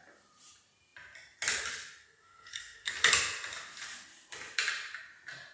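Light clicks and taps from handling a dimmer switch and its wire leads at an electrical box, with three sharper clicks about a second and a half apart.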